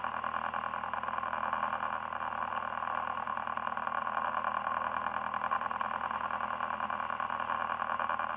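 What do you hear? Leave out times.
Boat engine running steadily while trolling, under a constant noise of water and wind.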